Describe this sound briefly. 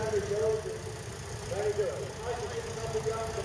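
Vintage tractor engines running at low revs, a steady low drone throughout, with voices talking over it on and off.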